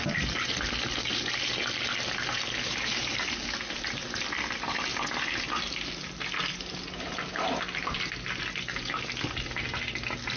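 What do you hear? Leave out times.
Breaded fish fillets frying in hot oil in a skillet.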